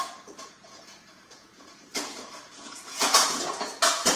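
Dishes and bowls clattering and clinking as someone rummages in a low kitchen cabinet. A small knock comes at the start, and louder bursts of clatter follow in the second half.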